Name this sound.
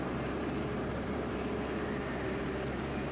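excavator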